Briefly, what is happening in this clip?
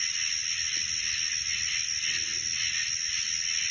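Steady high-pitched chorus of night insects, a constant shrill drone.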